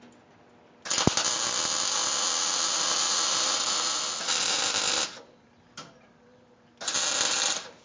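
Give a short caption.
MIG welder laying weld on sheet-steel firewall patch panels.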